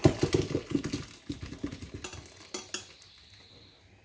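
Water and freshly peeled potatoes poured from a Thermomix stainless-steel mixing bowl into its plastic simmering basket: splashing with the potatoes knocking against the basket and bowl, thinning out about three seconds in.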